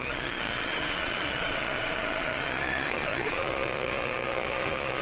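Electric motor and drivetrain of a Vanquish VS4-10 RC rock crawler whining over a steady hiss; the whine dips and then rises to a higher steady pitch about three seconds in, as the throttle changes.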